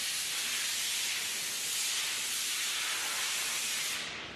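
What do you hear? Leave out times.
Steady loud hiss.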